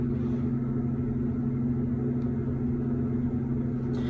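A steady low hum under quiet room noise, with no distinct knocks or clicks.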